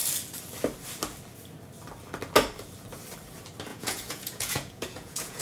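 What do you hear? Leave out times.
Foil Panini Prizm Draft Picks card packs crinkling and tapping as they are lifted out of a cardboard hobby box and stacked, with occasional sharper knocks.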